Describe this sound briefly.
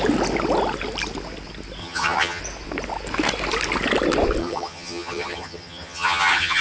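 Shallow stream water splashing and sloshing in irregular bursts as a hand stirs and reaches through it.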